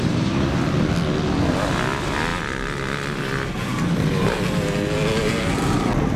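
Motocross dirt bike engines revving, their pitch rising and falling as the riders work the throttle through the gears.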